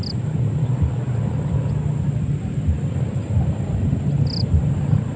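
Open-field ambience: an uneven low rumble of wind buffeting the microphone, with a quick run of three high bird chirps near the start and one more chirp about four and a half seconds in.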